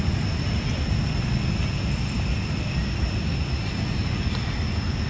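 Steady low rumble of city traffic, with a thin, steady high whine running over it.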